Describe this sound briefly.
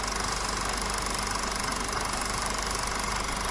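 Film projector running: a steady mechanical whir with a rapid, even clatter from the film transport.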